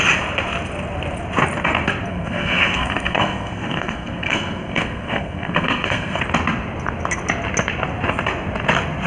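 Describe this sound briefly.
Raw rice grains crackling and crunching under sandal soles as feet step and shuffle on them, in many irregular sharp clicks, with the small bells of silver anklets jingling.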